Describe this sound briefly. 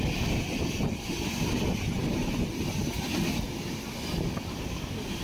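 Express train of red LHB coaches behind a WAP-7 electric locomotive passing at speed on the adjacent track, very close: a continuous rumble and clickety-clack of wheels over the rail joints.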